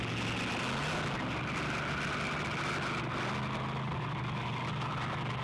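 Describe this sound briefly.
A monster truck engine running loud and steady under load.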